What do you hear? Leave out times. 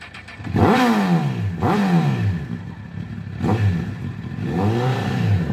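Honda CBR 1000cc sportbike's inline-four engine running at a standstill and revved in repeated short blips, the pitch rising and falling back each time, with a steadier idle between them.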